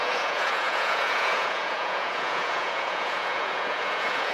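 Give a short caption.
Freight train cars rolling past on the rails: a steady, unbroken noise of wheels on track.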